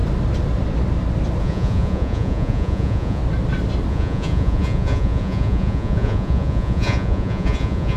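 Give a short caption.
Vehicle road noise heard from inside the cab while driving: a steady low rumble of engine and tyres.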